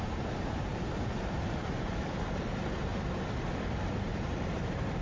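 Steady road and wind noise inside a car driving at highway speed: a low, even rumble of tyres and engine with a hiss of wind over it.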